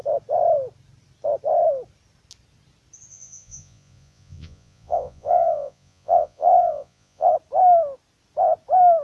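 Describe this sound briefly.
Spotted dove cooing.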